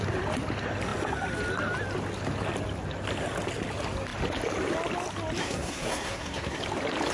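Water splashing and lapping around a sea canoe being paddled, over a steady low hum.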